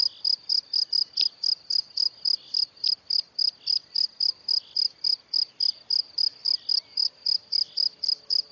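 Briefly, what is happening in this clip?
A cricket chirping close by.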